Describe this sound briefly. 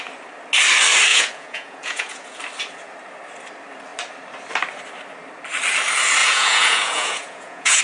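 Kitchen knife slicing through paper in a paper-cutting sharpness test.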